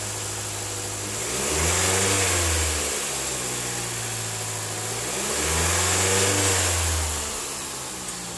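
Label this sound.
car engine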